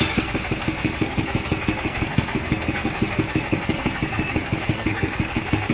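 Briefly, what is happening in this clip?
Manual wood lathe turning a wooden vase blank.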